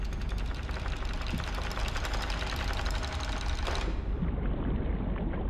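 Underwater soundtrack of dense, rapid crackling clicks over a steady low rumble, with one sharp crack about three and a half seconds in, after which the sound turns duller.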